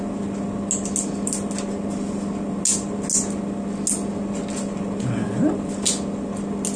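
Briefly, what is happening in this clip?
Lychees being peeled by hand, the brittle shells cracking and snapping in scattered small clicks.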